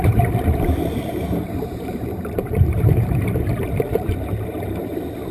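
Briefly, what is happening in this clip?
A scuba diver's regulator breathing underwater.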